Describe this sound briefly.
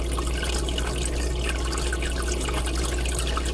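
Aquarium water circulating steadily: a continuous trickling, splashing hiss over a low, steady hum.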